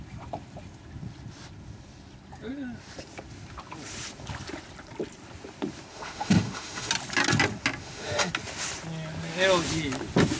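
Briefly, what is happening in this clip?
Small fishing boat on open water: water lapping against the hull and a low wind rumble, with scattered light clicks and knocks from gear being handled in the boat.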